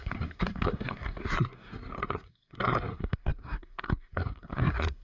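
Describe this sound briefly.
Close handling noise.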